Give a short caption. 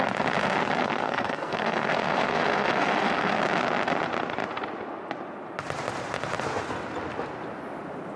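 Fireworks finale: a dense barrage of aerial shells bursting and crackling.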